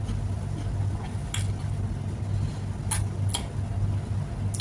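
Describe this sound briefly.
Close-miked sounds of rajma chawal being eaten by hand: scattered soft wet mouth clicks and smacks of chewing.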